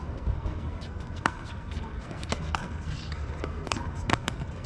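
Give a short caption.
Pickleball paddles striking the hollow plastic ball and the ball bouncing on the hard court: many sharp pops spread through the rally, with players' voices now and then.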